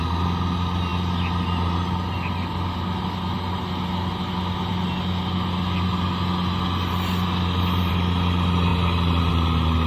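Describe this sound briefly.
Kubota tractor's diesel engine running steadily as it pulls a rotavator through a flooded rice paddy, growing louder as it comes closer.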